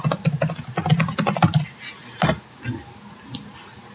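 Typing on a computer keyboard: a quick run of key presses for about two seconds, then one louder single click about two and a half seconds in, followed by a few faint ticks.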